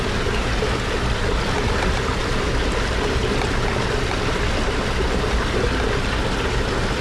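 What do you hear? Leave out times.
Steady, even rushing noise like running water.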